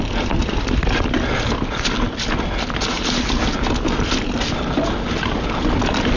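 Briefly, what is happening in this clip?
Mountain bike rolling over a rocky trail: tyre noise on rock and dirt, with frequent clicks and knocks from the bike rattling over the rocks, over a low rumble.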